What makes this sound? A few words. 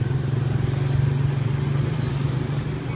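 motorbike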